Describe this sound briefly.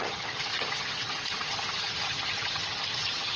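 Chicken, potato chunks and green onion sizzling in a stainless steel frying pan.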